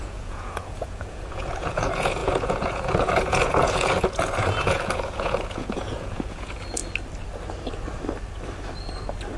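Close-up chewing and crunching of an Oreo cookie, densest between about one and a half and four and a half seconds in, then thinning to scattered mouth clicks.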